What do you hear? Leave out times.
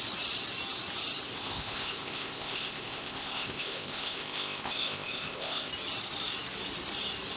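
An automatic flow-pack machine running steadily as it wraps plastic cutlery-and-napkin sets in clear film, with a fast, regular clatter of its feed and sealing mechanism.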